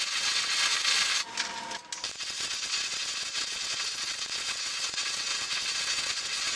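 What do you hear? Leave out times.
MIG welding arc on steel square tube, with shielding gas: a steady crackling hiss as the bead is laid.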